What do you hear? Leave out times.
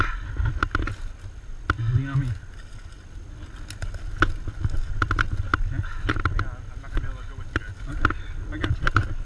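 Footsteps scuffing and crunching on a dry dirt trail as people walk slowly, with irregular sharp clicks and scrapes. Wind rumbles on the camera microphone throughout.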